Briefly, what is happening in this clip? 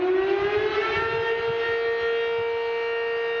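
Fire station alarm siren sounding a slow wail.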